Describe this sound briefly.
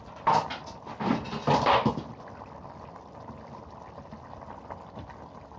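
Thick mutton karahi gravy bubbling and sizzling in a steel pan, a steady crackle.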